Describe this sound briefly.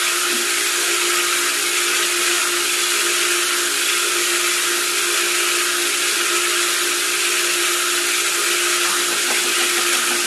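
Boring machine running as its boring bar rebores a motorcycle engine cylinder.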